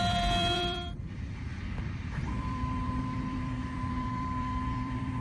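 CNC router spindle cutting MDF panels, a loud steady whine that breaks off abruptly about a second in. Then a quieter hiss of cutting, with a lower steady whine coming in about two seconds in.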